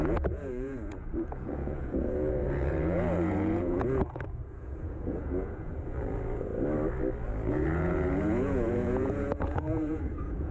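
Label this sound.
motorcycle engine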